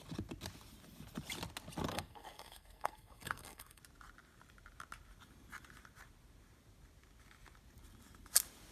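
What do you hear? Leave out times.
Paperboard boxes being slid off a packed shelf and handled.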